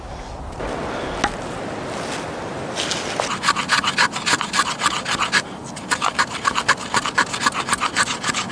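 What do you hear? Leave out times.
A knife being batoned down through a thin stick with a wooden baton: a run of about ten sharp wooden knocks, a short pause.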